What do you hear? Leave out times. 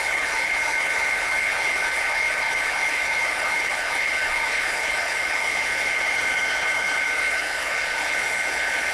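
Handheld craft heat tool running steadily, a blowing whir with a fixed high whine, drying texture paste on a paper tag.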